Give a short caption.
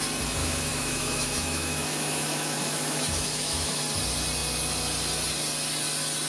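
Pressure washer running steadily, a hum under the hiss of water spraying from the foam-cannon bottle on its lance.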